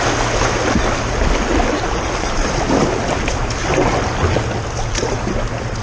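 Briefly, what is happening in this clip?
Shallow river current rippling and rushing around a moving canoe, with paddle strokes dipping and splashing at irregular intervals and an occasional sharper knock.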